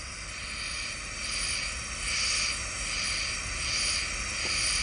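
A soldering torch's fine flame hissing steadily while it heats a dental bridge's solder joint. The hiss swells and fades about once a second.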